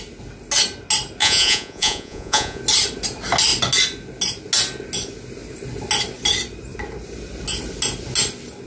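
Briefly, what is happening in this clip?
A cooking utensil stirring onion rings in butter in a stainless steel frying pan, clicking and scraping against the metal at irregular intervals over a faint steady sizzle.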